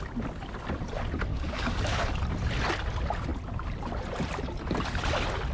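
Choppy sea water slapping and splashing against a kayak's hull in repeated surges, with wind rushing across the microphone.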